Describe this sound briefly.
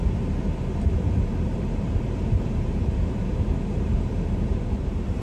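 Steady low rumble of wind on the microphone and idling vehicles, heard from a stopped truck, with a few sharp thumps.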